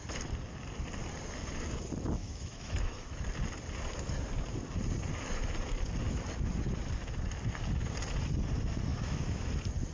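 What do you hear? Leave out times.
Mountain bike descending a gravel trail at speed, heard from a rider-mounted camera: a steady rush of wind on the microphone over the rumble of tyres on gravel, with a few sharp clicks and knocks from the bike.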